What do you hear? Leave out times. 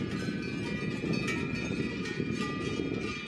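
Many cowbells on grazing cattle clanking and ringing together, a jangle of overlapping metallic tones.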